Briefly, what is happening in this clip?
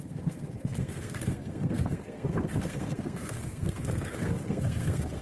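Wind rushing over the microphone and the tyres of a hardtail mountain bike rumbling over a rough trail, with scattered sharp knocks and rattles from the bike.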